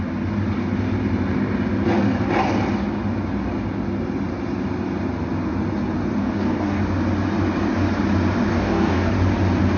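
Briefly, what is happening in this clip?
Several dirt-track race car engines running together at racing speed, a steady loud drone of many cars with no single car standing out.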